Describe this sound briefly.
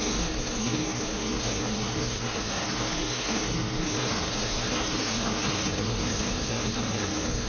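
Truck engine running, heard from inside the cab over steady road and tyre noise on a wet road, its note stepping up and down several times. A faint high whine slides up and down now and then.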